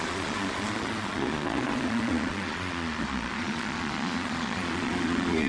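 Highway traffic passing steadily, with a motorcycle engine growing louder near the end as it rides in.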